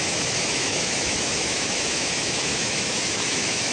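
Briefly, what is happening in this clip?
Steady rushing of a rocky woodland stream cascading over stones, an even, unbroken wash of water noise.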